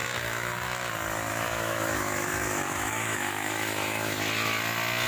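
Small single-cylinder motorcycle engine running under load as it climbs a steep muddy slope, its pitch wavering slightly and growing a little louder as it comes close.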